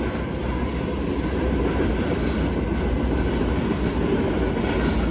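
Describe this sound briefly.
Military freight train's flatcars loaded with army trucks rolling past, a steady rumble of wheels on the rails.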